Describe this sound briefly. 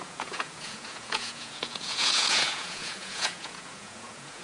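Paper crinkling and rustling in short, irregular bursts with sharp clicks, as a cat paws at it on a quilt.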